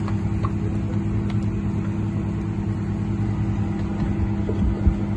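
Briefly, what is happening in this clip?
A steady machine hum throughout.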